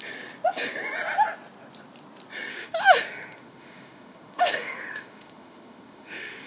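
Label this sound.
gasping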